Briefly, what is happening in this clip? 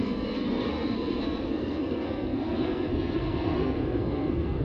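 A formation of jet aircraft flying past low.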